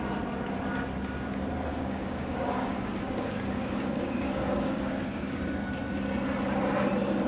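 Helicopter flying overhead: a steady, even drone that grows a little louder near the end.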